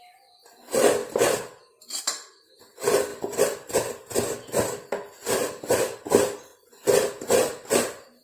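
Fresh coconut half scraped against a hand-held serrated coconut grater blade over a steel plate: quick scraping strokes, about two to three a second, in runs with short pauses.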